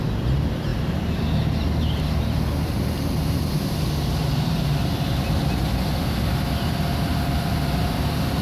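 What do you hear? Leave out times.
Steady rumble of bus engines and road traffic.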